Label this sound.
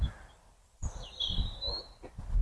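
bird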